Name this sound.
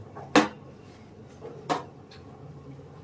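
spoon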